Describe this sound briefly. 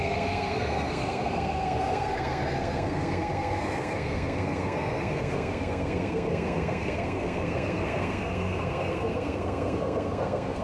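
Electric train running past, a steady train noise with several whining tones that slowly fall in pitch.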